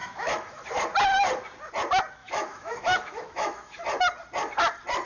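A dog barking fast and repeatedly, about two loud barks a second, while lunging on its leash at a protection-training helper: aggressive barking at the decoy.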